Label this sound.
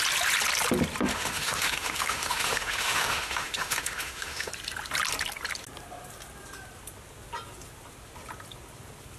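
pouring water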